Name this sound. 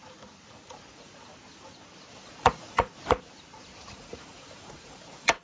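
mallet and chisel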